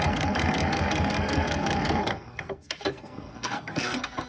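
Computerized sewing machine stitching at a steady, rapid rate through fabric and foundation paper, stopping a little over two seconds in. A few faint clicks follow as the work is handled.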